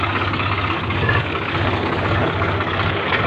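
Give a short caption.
Swaraj 834 XM tractor's three-cylinder diesel engine running steadily while the tractor is driven along, heard close up from the driver's seat.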